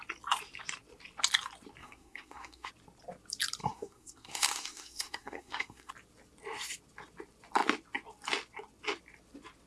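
Close-up mouth sounds of a man eating a piece of burger: a crunchy bite with chewing and crackles at an uneven pace.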